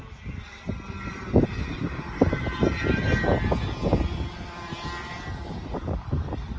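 Two-stroke racing kart engine running at high revs on a lap, its whine growing louder and then fading as it passes. Irregular low rumbling from wind buffeting the microphone.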